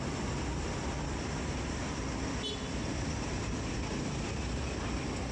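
Steady city street noise: a constant traffic rumble along the street, with a brief high-pitched chirp about halfway through.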